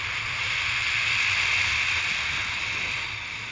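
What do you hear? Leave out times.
Wind rushing over the camera microphone under an open ram-air parachute canopy.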